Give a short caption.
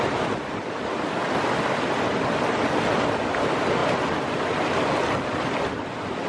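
Fast mountain river rushing over rocks in whitewater rapids: a steady, loud wash of running water.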